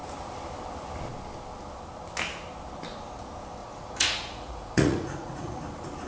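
Handling noise of small kit parts: three sharp clicks and taps as pieces and a glue tube's plastic cap are picked up and set down on a cutting mat, the loudest about four and a half seconds in, over steady background noise.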